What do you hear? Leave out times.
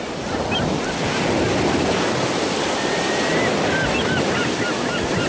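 Steady rushing of wind and sea water, swelling and easing.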